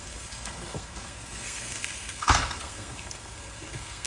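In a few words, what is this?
tongs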